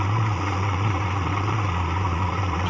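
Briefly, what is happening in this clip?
Diesel engines of a Sonalika tractor and a JCB 3DX backhoe loader running steadily at idle, a constant low hum.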